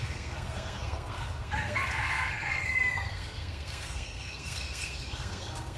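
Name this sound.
rooster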